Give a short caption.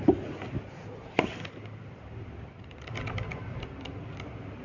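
Paperback workbook pages being turned and the books handled: a string of paper rustles and swishes with soft clicks and knocks.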